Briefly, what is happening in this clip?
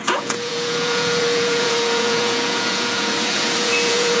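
A few clicks.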